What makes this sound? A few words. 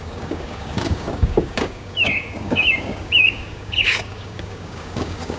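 bird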